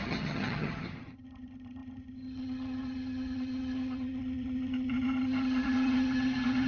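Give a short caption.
A freight train of flatcars rolls by, its horn finishing just as the clip begins.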